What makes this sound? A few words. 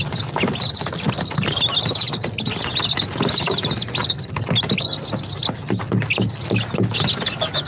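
chick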